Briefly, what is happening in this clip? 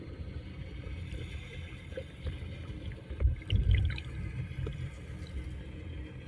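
Water lapping and sloshing against a small boat, with an irregular low rumble and a few knocks.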